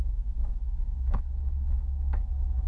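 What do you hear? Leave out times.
Steady low rumble of a car's engine and tyres heard from inside the cabin while driving in city traffic, with scattered light clicks and knocks.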